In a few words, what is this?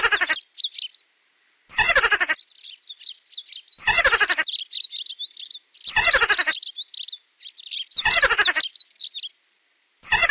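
mouse squeak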